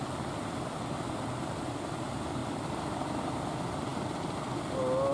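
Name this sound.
boat engine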